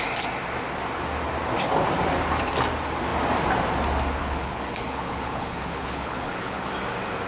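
Steady workshop background hum with a few light clicks and taps from parts and tools being handled: a quick cluster at the start, another about two and a half seconds in, and a single tick a little after the middle.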